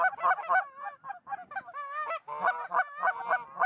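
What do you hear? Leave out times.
A large flock of snow geese calling, many short honks and yelps overlapping in a continuous clamour.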